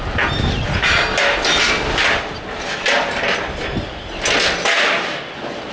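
Metal fairground-ride parts being handled during assembly: an irregular string of sharp metal knocks and clanks, several ringing briefly.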